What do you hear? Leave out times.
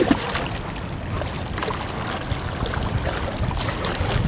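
Rushing water from a dam's tailwater with wind buffeting the microphone.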